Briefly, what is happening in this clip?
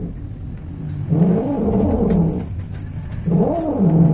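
Domestic cat yowling again and again during mating, as the tom mounts and grips a female in heat.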